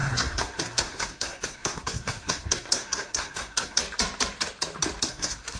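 Wire whisk beating raw eggs in a stainless steel bowl, the wires clattering against the metal in a quick, even rhythm of about six strokes a second.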